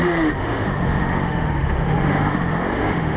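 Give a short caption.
Honda CRF250X's single-cylinder four-stroke engine revving up and down as the dirt bike is ridden hard over rough pasture.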